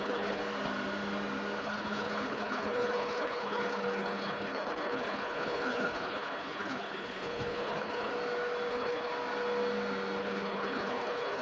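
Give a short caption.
Upright vacuum cleaner running steadily as it is pushed over carpet: a constant motor hum with a steady whine over the rush of air.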